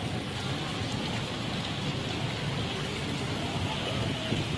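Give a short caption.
Heavy monsoon rain falling steadily on a flooded street, a continuous wash of rain and water noise.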